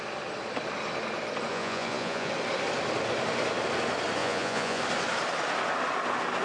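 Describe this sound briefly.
Two-car Kiha 222 and Kiha 2005 diesel railcar train moving off and passing close by.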